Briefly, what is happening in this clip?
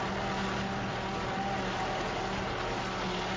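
A vehicle's engine running at a steady, low speed as it drives slowly over a rough dirt road, heard from inside the cab.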